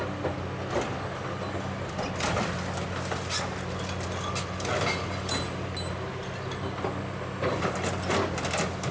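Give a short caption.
Caterpillar excavator's diesel engine running steadily under load while its demolition shear breaks up a brick wall, with irregular crunches, cracks and clatters of masonry breaking and falling.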